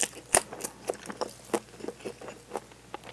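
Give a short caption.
Close-miked biting and chewing of a flaky, laminated chocolate pastry ring. Irregular crisp crunches and crackles of the layers come one after another, with softer mouth sounds between.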